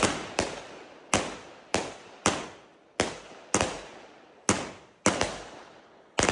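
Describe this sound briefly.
Lesli Crowd Control compound firework battery firing shot after shot in a fairly quick sequence.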